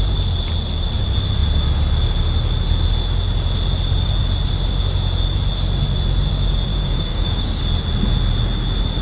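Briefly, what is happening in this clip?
Steady high-pitched drone of insects, several pitches held without a break, over a low rumble.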